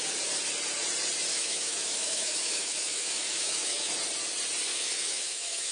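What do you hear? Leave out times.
Gravity-feed paint spray gun hissing steadily as it sprays paint onto car body panels, breaking off briefly a few times.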